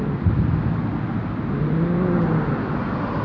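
A street cat growling: the end of one low growl at the start, then one drawn-out growl that rises and falls in pitch around the middle, over a steady background rumble.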